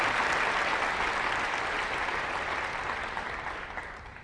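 Audience applauding, the clapping dying away over the last two seconds.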